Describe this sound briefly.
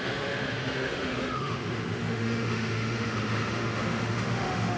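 Forage harvester and tractor diesel engines running during maize harvesting: a steady machinery drone with several held tones.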